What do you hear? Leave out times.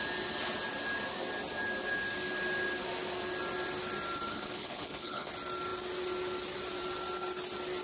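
PVC profile extrusion line running: a steady, loud machine noise from the extruder, vacuum pumps and haul-off, with a constant low hum and a fainter high whine over it.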